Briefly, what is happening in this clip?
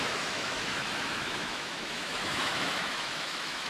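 Small waves breaking and washing up a shingle beach.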